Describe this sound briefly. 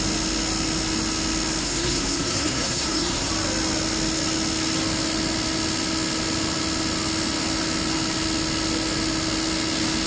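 EPS916 injector test bench running steadily, its motor-driven high-pressure pump turning at low speed and holding rail pressure, giving an even hum with a constant whine.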